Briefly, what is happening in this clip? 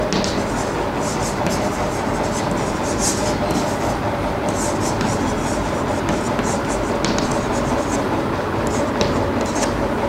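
Chalk writing on a blackboard: short, irregular scratchy strokes as words are written out, over a faint steady hum.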